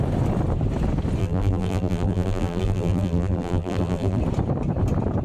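Wind buffeting the microphone of a moving horse cart, a steady low rumble, with faint irregular ticks and knocks over it.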